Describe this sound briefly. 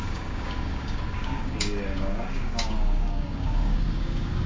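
Hino Poncho small bus's diesel engine running as the bus drives, heard from inside the cabin at the front.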